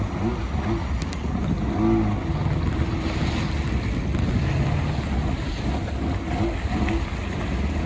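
Jet ski engines idling on choppy sea, a steady low hum under wind buffeting the microphone and water splashing against the hulls.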